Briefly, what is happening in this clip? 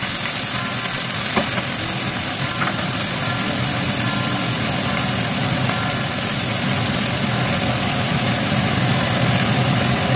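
Fresh whitebait (noodlefish) sizzling in hot oil in a nonstick frying pan on a gas stove, a steady hiss with a few light ticks, over a steady low hum.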